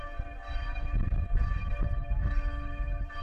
Sv. Salvator church - Sv. Salvator
Bells ringing at the end of Sunday morning Mass
Praha-Praha, Czech Republic, 14 June 2015